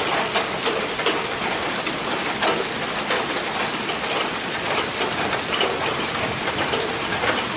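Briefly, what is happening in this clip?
Steady rain falling, with individual drops striking close by here and there.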